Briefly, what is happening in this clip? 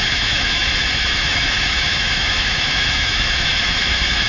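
Steady rush of whitewater churning through a large standing wave, heard as an even hiss.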